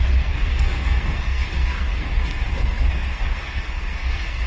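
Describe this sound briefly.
Fast-flowing tidal water rushing around a sea kayak's hull, heard from a deck-mounted camera, over a steady low rumble of wind on the microphone.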